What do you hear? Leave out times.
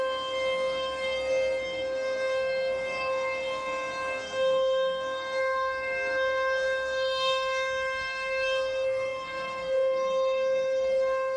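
American Signal Tempest T-128 eight-port rotating storm warning siren starting up.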